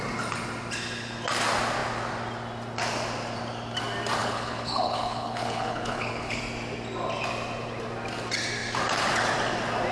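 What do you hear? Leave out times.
Badminton rackets striking a shuttlecock during rallies in a large echoing hall: sharp cracks at irregular intervals.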